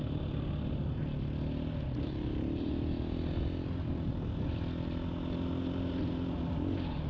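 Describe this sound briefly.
2018 KTM 500 EXC-F's single-cylinder four-stroke engine running under load, its pitch rising and falling with the throttle.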